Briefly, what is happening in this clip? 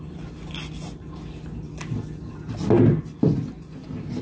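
Fingers rubbing and picking at the rubber skin of a balloon frozen around a ball of ice.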